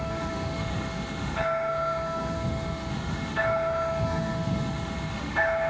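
A large bell tolling four times, about two seconds apart, each strike ringing on until the next, over a steady low background rumble.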